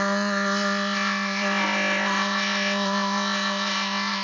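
Air-powered cut-off tool running flat out with a steady high whine as it cuts through a plastic car bumper.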